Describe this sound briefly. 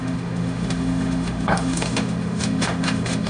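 A tarot deck being handled and shuffled.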